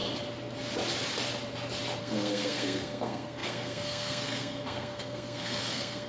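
Push broom sweeping a concrete floor in repeated scraping swishes, roughly one stroke a second, over a faint steady hum.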